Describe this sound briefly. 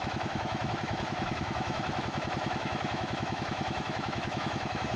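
Engine-driven portable circular sawmill (serkel) running steadily while it rips a kapok (randu) log into planks.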